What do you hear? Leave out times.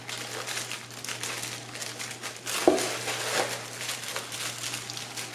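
Bubble wrap and a plastic bag crinkling and rustling as hands handle a wrapped laptop screen panel.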